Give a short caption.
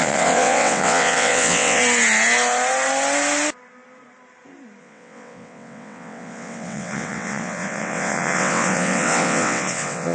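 Rally cars at speed on a stage, engines dropping in pitch and revving back up between gear changes, with some tyre noise.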